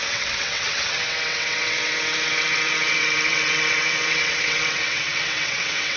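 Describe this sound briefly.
Handheld electric angle grinder running steadily, its disc cutting grooves into an aluminium composite panel for folding. A constant high grinding hiss.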